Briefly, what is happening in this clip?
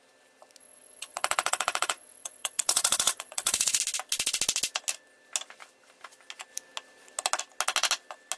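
Repeated bursts of rapid, evenly spaced sharp clicking knocks, with short pauses between bursts, from fitting a wooden handle into the eye of a forged hot cut head on a wooden stump: the head is worked down onto the handle and the fit is tapped home with a hammer.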